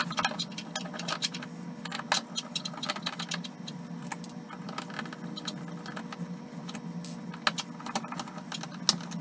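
Irregular small clicks and taps of a screwdriver and screws being worked out of a Valken V12 airsoft engine's chassis, with small screws set down on a wooden desk.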